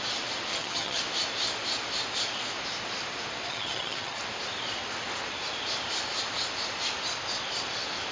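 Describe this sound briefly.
Woodland ambience of rapid, rhythmic high-pitched chirping.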